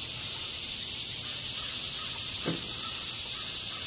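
Steady, unbroken high-pitched chorus of insects. A faint light knock about two and a half seconds in.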